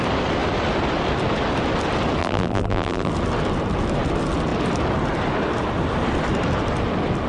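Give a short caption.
Steady wind noise buffeting the microphone of a bike-mounted Sony HDR-AS300 action camera on a fast road-bike descent, with no pitched sound in it.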